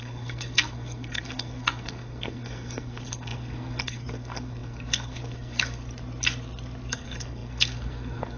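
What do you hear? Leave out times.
Close-miked chewing and biting of pepperoni pizza and chicken wings by two people, with many irregular wet mouth clicks and smacks, over a steady low hum.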